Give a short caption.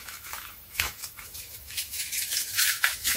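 A thin clear plastic stencil sheet crinkling and crackling faintly as it is handled and peeled.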